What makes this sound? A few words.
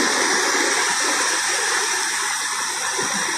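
ocean waves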